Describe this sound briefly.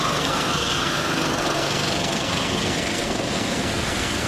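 Sodi rental race karts' small engines running on track, a steady engine drone that rises and falls in pitch as several karts pass close by.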